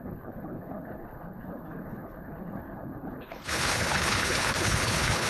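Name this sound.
fountain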